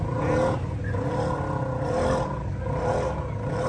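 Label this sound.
vehicle engine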